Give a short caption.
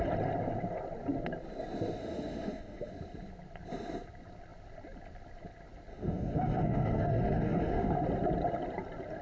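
A scuba diver breathing through a regulator underwater: bubbling exhalations.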